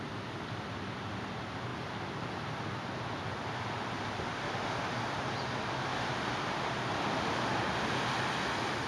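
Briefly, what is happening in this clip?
Ocean surf breaking and washing up onto a sandy beach.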